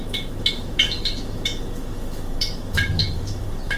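Metal ladle clinking and scraping against a wok as cooking oil is spread around the hot pan: a dozen or so short, ringing clinks, irregularly spaced.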